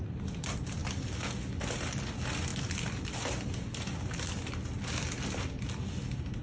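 Plastic poly mailer bag crinkling and crackling in irregular snips and rustles as it is cut open with scissors.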